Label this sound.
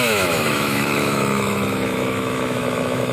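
chainsaw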